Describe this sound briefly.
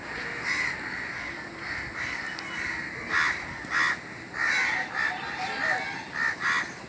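Birds calling over and over: many short calls, several at a time, coming irregularly throughout.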